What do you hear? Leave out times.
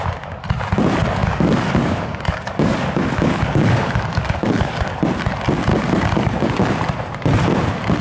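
Fireworks barrage: a dense, continuous stream of bangs, pops and crackling from aerial shells and crackling stars.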